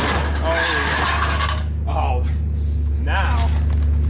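Metal roll-up storage unit door rattling as it is pushed up open, for about the first two seconds, followed by a couple of short vocal sounds. A steady low hum runs underneath.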